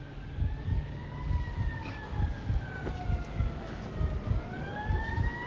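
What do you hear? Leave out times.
A siren wailing: one tone drifts slowly down and back up.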